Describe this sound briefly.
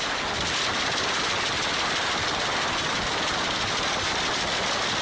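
Roots-supercharged V8 of a rat-rod pickup race car running loudly and steadily at standstill through short open side exhausts, on its first run-in.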